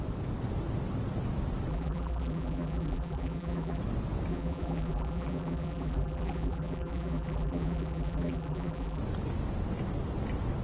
Berlin: Vermessungspunkt Friedel- / Pflügerstraße - Klangvermessung Kreuzkölln ::: 26.10.2011 ::: 03:12
26 October 2011, 03:12